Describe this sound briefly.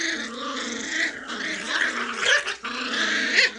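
Jack Russell terrier puppies growling in play while tugging at a toy, a near-continuous rough growl broken by a few short pauses.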